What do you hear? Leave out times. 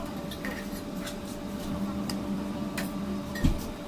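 Metal fondant cutters being handled, pressed and set down on a stone countertop.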